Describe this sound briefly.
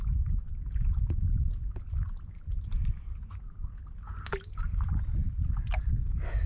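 Shallow seawater sloshing and dripping around hands working a speared stingray as its barb is worked out, over a low rumble.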